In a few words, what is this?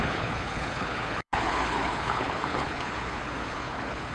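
vehicle engine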